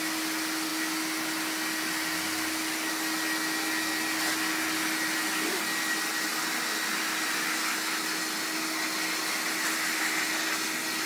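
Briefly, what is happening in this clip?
High-velocity pet dryer running steadily, blowing air through its hose onto a wet dog's coat: an even rush of air with a steady motor whine at one pitch.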